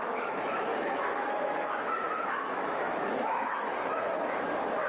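Many dogs barking and yipping at once, a steady din of short yelps over a hubbub of voices.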